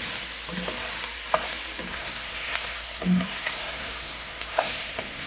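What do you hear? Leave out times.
Diced celery, bell pepper and onion sizzling in hot roux in a ceramic Dutch oven, the Holy Trinity just added for gumbo, while a wooden spatula stirs them, scraping and clicking against the pot now and then.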